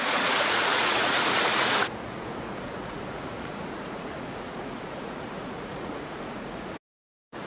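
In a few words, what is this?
stream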